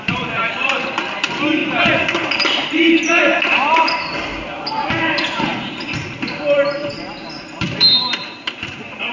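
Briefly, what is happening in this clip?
Basketball being dribbled on a hardwood gym floor.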